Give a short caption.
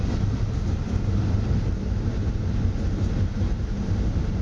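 Metra commuter train heard from inside its cab car while running: a steady low rumble of wheels on the rails.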